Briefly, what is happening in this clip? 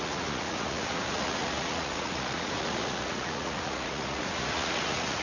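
Ocean surf washing on a beach: a steady rushing wash of waves.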